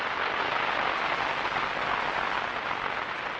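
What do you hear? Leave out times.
Steady, even hiss of a trail camera's microphone.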